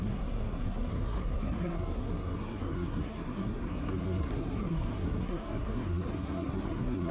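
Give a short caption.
Urban street ambience.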